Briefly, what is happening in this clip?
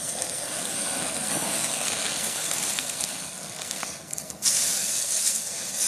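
Dry cut grain stalks rustling and crackling as they are gathered up by hand in armfuls.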